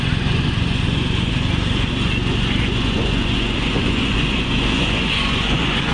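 Engine of a small road vehicle running steadily at cruising speed, heard from on board, with steady wind and road noise.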